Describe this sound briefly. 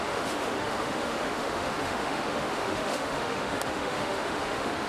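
Rushing water of a rocky mountain stream tumbling over stones and small cascades, a steady loud rush.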